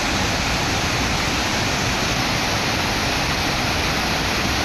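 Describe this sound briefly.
Water rushing and splashing steadily as it cascades over rock steps into a stream.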